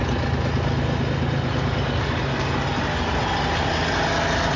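1986 Mercedes-Benz Unimog's diesel engine idling steadily.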